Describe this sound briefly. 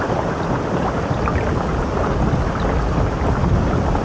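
Handheld shower head running, spraying a steady stream of water onto a shower tray: an even, unbroken rush of falling water.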